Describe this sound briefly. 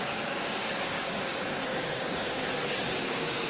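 Rubber-tyred Mexico City Metro Line 1 train pulling into the station: a loud, steady rushing of the passing cars.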